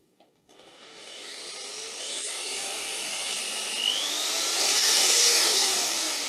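Corded electric drill with a 6 mm bit boring through a wooden board. The motor starts about a second in, its pitch shifting as the bit works into the wood, and it is loudest a little past the middle before easing off.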